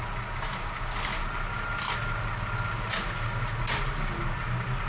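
Steady low kitchen hum with a few light clicks and knocks, like utensils or dishes being handled.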